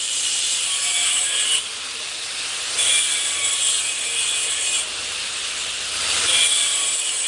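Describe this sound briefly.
Handheld angle grinder deburring the edges of a freshly machined metal spacer ring, the disc grinding in a run of passes that swell and ease in loudness.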